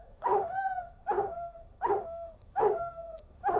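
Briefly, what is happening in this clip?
Irish wolfhound barking.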